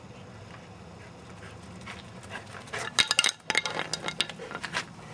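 A Labrador's collar tags jingling and clinking in a quick run of sharp metallic clicks and rattles, starting about two and a half seconds in and lasting about two seconds, over a steady low hum.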